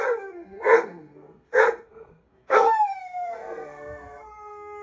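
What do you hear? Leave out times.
Basset hound howling in about four bouts of wavering, pitch-bending howls with short pauses between them, some bouts ending in a long held note that fades.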